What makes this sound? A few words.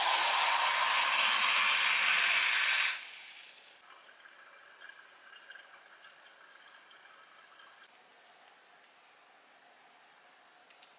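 water tap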